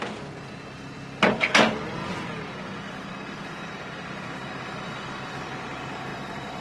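Farm tractor engine running steadily, a constant mechanical hum. Three loud, sharp sounds follow in quick succession about one and a half seconds in.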